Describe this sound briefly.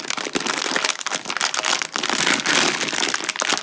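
Plastic candy bag crinkling and rustling as it is handled and opened, with two brief pauses.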